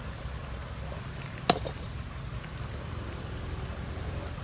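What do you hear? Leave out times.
Shallow stream trickling steadily, with a few short sharp clicks over it.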